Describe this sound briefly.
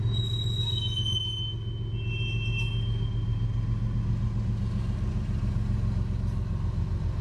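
Freight train of loaded coke hoppers rolling past with a steady low rumble and hum, and a few short, high wheel squeals.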